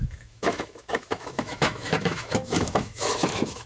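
Carded toy cars in plastic-and-cardboard packaging being handled and moved among other toys: light, irregular clicks, taps and rustles.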